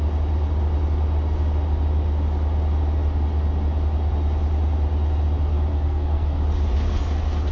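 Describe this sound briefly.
Wrightbus GB Hawk single-deck bus on the move, heard inside the cabin from the rear seats: a steady low engine and driveline drone with road noise, even in level throughout.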